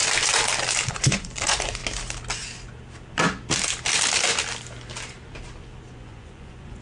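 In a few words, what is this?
card pack wrapper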